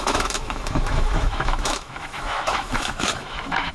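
Irregular knocks, scrapes and rustling as a person climbs down out of a small wooden attic loft, with a low rumble underneath.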